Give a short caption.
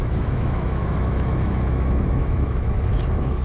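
Two-wheeler's engine running steadily while riding, under a steady rush of wind and road noise.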